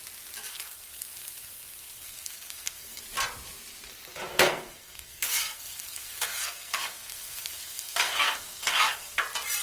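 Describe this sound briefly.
Chicken pieces and sliced peppers and onions sizzling on a Blackstone steel flat-top griddle.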